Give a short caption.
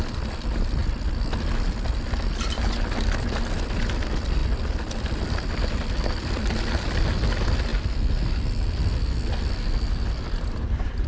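Mountain bike riding on a dirt trail: knobby tyres rolling and wind buffeting the camera microphone as a steady rumble.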